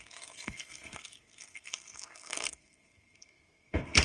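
Boiling water poured into a steel pot of raw pumpkin cubes: a splashing, hissing pour lasting about two and a half seconds, then stopping. A loud knock follows near the end.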